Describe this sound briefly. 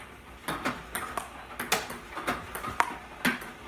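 Table tennis balls fed by an iPong Pro robot, bouncing on the table and hit back as backhands with a Stiga Pro Carbon carbon paddle.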